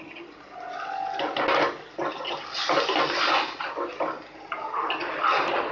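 A spoon stirring chicken pieces through thick, oily masala in a pot: wet sizzling and scraping in uneven strokes, with a sharp clink of the spoon on the pot about one and a half seconds in.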